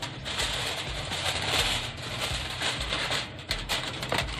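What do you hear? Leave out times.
Aluminium foil crinkling and rustling as it is unrolled and handled, full of sharp crackles.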